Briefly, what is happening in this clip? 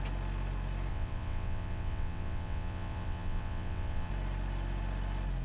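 Mahindra 1626 compact tractor's diesel engine idling steadily.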